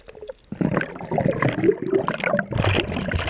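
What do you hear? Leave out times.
Seawater splashing, sloshing and bubbling against an action camera as it is plunged from the surface down under water, with sharp clicks in the noise.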